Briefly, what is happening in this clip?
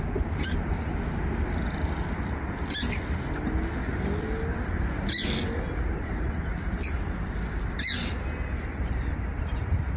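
Wild birds calling.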